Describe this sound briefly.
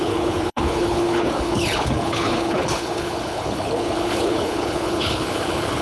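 Polar 115X guillotine paper cutter humming steadily at one pitch while stacks of paper are slid, knocked and squared on its metal table, with scattered sharp knocks and quick swishes.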